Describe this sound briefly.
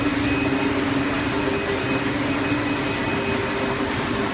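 Sheet-fed offset printing press running: a steady machine drone with a faint high whine and light clicks now and then.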